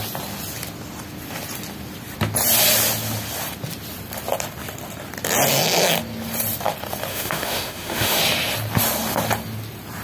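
Nylon travel bag being handled: the fabric rustles in three longer rasping swishes a few seconds apart, with a few light clicks in between.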